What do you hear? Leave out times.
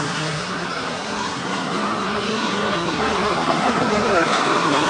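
Electric hair clipper running with a steady buzz while cutting a man's hair close to the head.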